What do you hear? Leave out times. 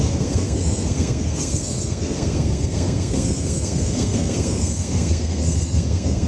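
Freight cars of a mixed CSX train rolling past close by: a steady, loud rumble of steel wheels on rail with clacking as the wheels cross the rail joints.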